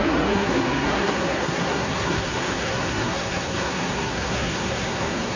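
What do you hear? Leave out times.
Stream water rushing steadily over rock slabs and small cascades.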